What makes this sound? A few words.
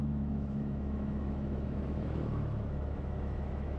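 scooter engine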